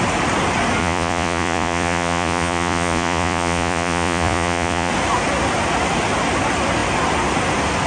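A steady, even rushing noise with no clear rhythm or pitch.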